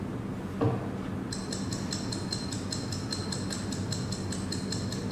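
Rapid, even ticking of a countdown clock, about five ticks a second, starting about one and a half seconds in over a steady hiss, marking thinking time; both stop abruptly near the end.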